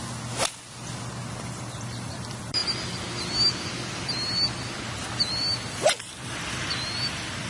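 Two golf shots, each a single sharp crack: a driver striking a ball about half a second in, then an iron striking a ball about six seconds in.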